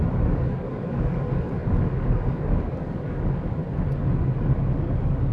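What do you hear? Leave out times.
Steady low rumble of a car driving: road and engine noise heard from inside the car's cabin.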